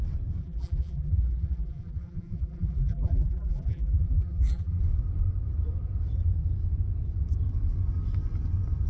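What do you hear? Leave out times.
Steady low rumble of a moving bus, engine and road noise heard from inside the passenger cabin.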